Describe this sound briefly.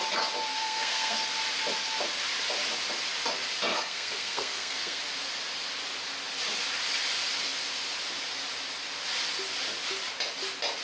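Vegetables sizzling as they are stir-fried in a hot wok, with a metal ladle scraping and knocking against the wok.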